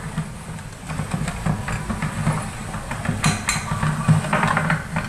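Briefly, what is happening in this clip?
Hand-cranked stainless steel pasta roller turning as a sheet of dough is rolled through it, making faint irregular clicking and rattling.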